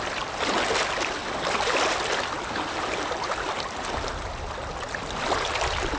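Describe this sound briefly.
Water trickling and gurgling in a goldfish aquarium, an uneven wet hiss that swells irregularly.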